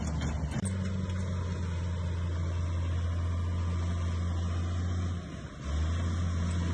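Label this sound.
bulldozer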